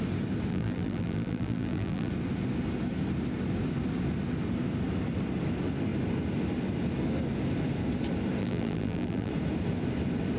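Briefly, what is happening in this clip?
Steady cabin noise inside a Boeing 737-800 taxiing: a low, even rumble from the engines at taxi power and the rolling airframe, with a faint hum and air hiss over it.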